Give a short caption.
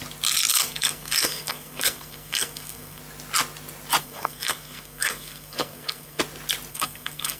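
Close-miked eating: a person biting and chewing blanched cuttlefish and crisp raw vegetables, making many irregular short crunches and wet mouth clicks.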